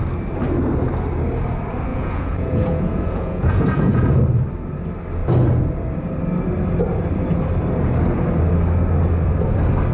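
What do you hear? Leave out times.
Tractor engine running as its front-loader bucket scrapes bedded-pack manure along a concrete barn floor, with a rough scraping noise and a few sharp clanks from the bucket.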